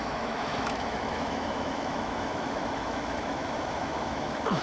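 Steady rushing outdoor background noise, with one brief sound falling quickly in pitch near the end.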